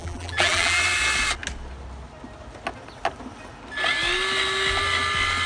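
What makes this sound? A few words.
drill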